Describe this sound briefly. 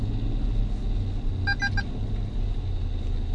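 2017 Nissan Titan pickup's engine and drivetrain rumbling low, heard from inside the cab as the truck crawls up a dirt incline.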